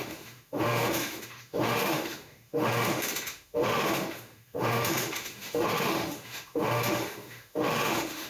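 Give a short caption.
GE belt-drive top-loading washing machine agitating a load.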